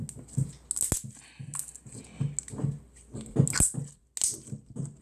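Clear slime mixed with glitter and foam beads being squeezed, stretched and pressed between the hands: irregular squishes and crackles, with two sharp pops, one just over half a second in and one about three and a half seconds in.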